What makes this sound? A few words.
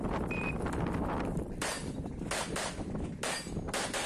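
pistol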